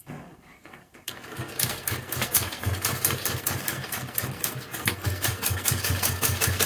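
Domestic sewing machine stitching a seam through layered fabric: a quick, even clatter of needle strokes that starts about a second in, after a few soft clicks, and keeps up to the end.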